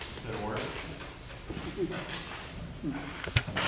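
Indistinct voices talking off-microphone, with a single sharp knock about three and a half seconds in.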